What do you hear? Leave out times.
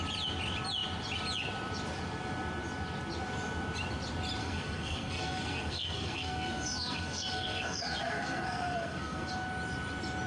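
Birds calling over a steady background hum.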